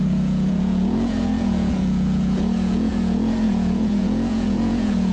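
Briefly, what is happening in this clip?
Polaris Sportsman ATV's twin-cylinder engine running under load on a trail ride, its pitch rising and falling as the throttle is worked.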